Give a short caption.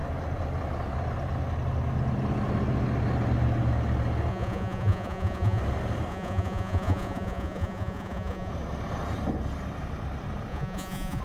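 2006 Mack CNH613 diesel truck tractor idling steadily.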